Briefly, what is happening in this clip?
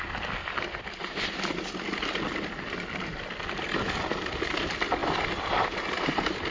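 Mountain e-bike ridden along a rough trail: a steady rush of wind on the microphone with continual rattling and knocking from the tyres and frame over the ground.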